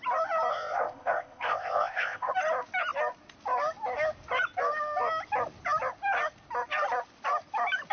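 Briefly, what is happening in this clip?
Several beagles baying on a rabbit's scent trail: a steady run of short chop barks mixed with a few longer drawn-out bawls, the voices overlapping throughout.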